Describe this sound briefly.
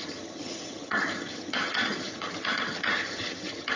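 Chalk writing on a chalkboard: irregular sharp taps as the chalk strikes the board, with short scratchy strokes between them.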